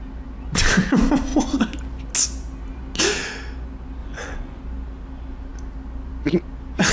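A man's short burst of laughter, a quick run of pulses, followed by a breathy exhale; two more short sharp breaths or snorts near the end.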